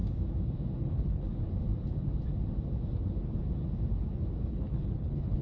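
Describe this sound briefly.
Cabin noise of an Airbus A320 taxiing: a steady, loud low rumble of its CFM56-5A1 turbofan engines at low taxi power, with a steady hum running through it.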